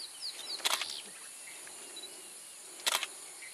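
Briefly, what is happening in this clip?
Bush ambience: a steady high insect hiss with a few faint bird chirps, broken by a handful of sharp clicks, about five spread through the stretch.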